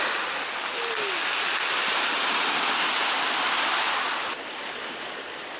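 Sea surf washing against the shore: a steady hiss that swells in the middle and falls away about four seconds in.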